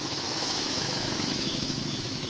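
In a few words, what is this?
motorcycle engine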